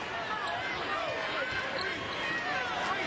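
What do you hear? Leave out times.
Arena crowd murmur, with basketball shoes squeaking in many short chirps on the hardwood court and a basketball bouncing.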